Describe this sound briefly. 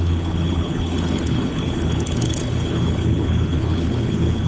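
Dover hydraulic elevator car travelling up, a steady low hum throughout.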